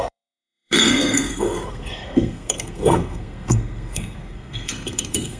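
Steel parts of a pair of restored metal snips clinking and scraping together as the handles are fitted back onto the jaws by hand: a string of light metal clicks and taps.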